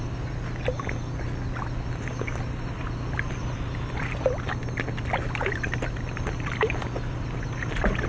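Water sloshing and splashing in a small rock pool as a nine-banded armadillo drinks and wades through it: a scatter of soft splashes and drips, a few louder ones about six and a half and seven and a half seconds in. A steady low hum runs underneath.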